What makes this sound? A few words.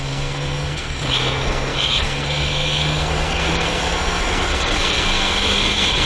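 motorcycle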